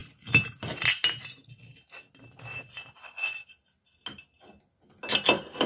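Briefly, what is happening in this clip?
Clinks and scraping of metal parts as a homemade stud-and-nut puller is set up to press a new rubber-metal silent block into the Lada Priora's strut rod bracket.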